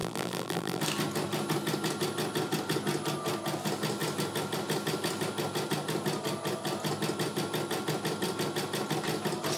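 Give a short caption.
CNY E900 computerized embroidery machine stitching a design, its needle running in a fast, even rhythm while the hoop carriage moves.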